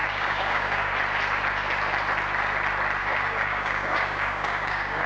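Audience applauding steadily, a dense crackle of many hands that starts to die away at the very end.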